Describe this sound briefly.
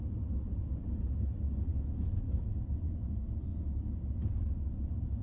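Ford Transit van driving at speed, heard from inside the cabin: a steady low rumble of engine and road noise.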